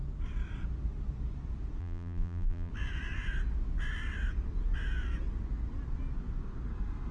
Vilnius, Lithuania, moving ice at Zverynas Bridge
Moving ice on river. Recorded with omni mics